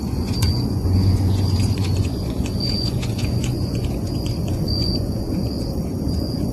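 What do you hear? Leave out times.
Crickets chirping in an even, repeating pulse over a steady low background.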